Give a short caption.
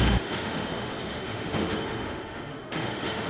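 Steel roll-up warehouse door rattling and clattering as it is worked by its hand chain.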